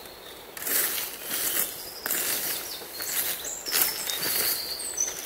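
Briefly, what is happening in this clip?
Dry leaf litter and twigs rustling and scraping in a series of short strokes as the forest floor is raked with a stick.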